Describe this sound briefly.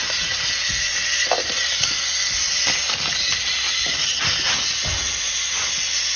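A steady high hiss, with a few faint scattered ticks.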